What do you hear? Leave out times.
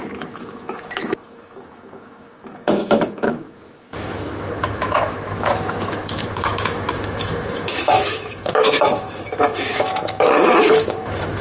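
Wooden chopsticks clicking and scraping against a stainless steel bowl as shredded cabbage is scraped in from a glass bowl and tossed.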